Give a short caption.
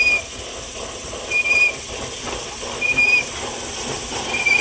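Steam locomotive working slowly closer, growing louder.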